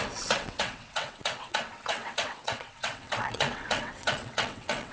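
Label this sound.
dog drinking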